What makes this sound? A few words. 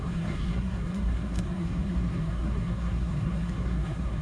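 hum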